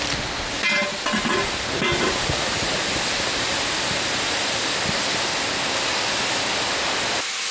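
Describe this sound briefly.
Burnt shells, now quicklime, hissing and sizzling steadily as water slakes them.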